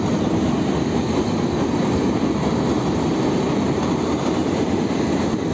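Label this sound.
freight train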